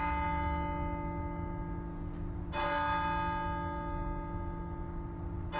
mittagsglocken, der christus kirche - stereofeldaufnahmen im september 07 mittags
project: klang raum garten/ sound in public spaces - in & outdoor nearfield recordings